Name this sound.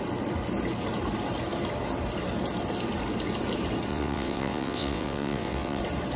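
washing machine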